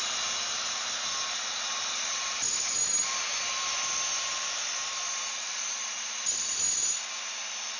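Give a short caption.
Homemade automatic bandsaw blade sharpener running: the motor and grinding wheel make a steady hum and hiss.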